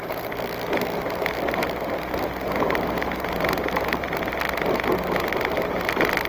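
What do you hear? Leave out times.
A vehicle driving slowly over a rough dirt track, heard from a dashboard camera inside the cab. A low engine note runs under a continuous clatter of small rattles and knocks from the bumpy surface.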